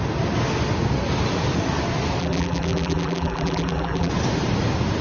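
Indian Railways freight train of covered goods wagons rolling past close by: a steady rumble of wheels on rail.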